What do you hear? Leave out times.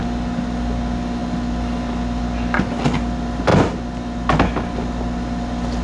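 A steady mechanical hum, over which tools and a length of wooden door trim are handled, giving a few scattered knocks and clatters.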